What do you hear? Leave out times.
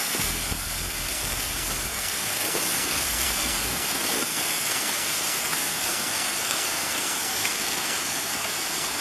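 Small waterfall falling into a shallow rock pool: a steady, even rush of splashing water.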